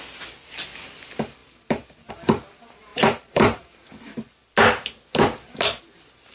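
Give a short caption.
Antique double-barrelled garrucha pistol being handled: a little rustling.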